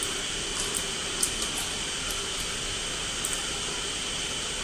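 Steady hiss of room and microphone noise with a faint steady high tone, and a few short, faint clicks from the computer mouse, the clearest about one and a half seconds in.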